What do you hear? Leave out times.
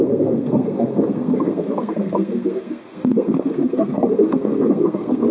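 Pool water churning and bubbling, heard underwater, muffled and dull.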